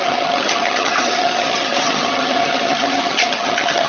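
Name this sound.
knife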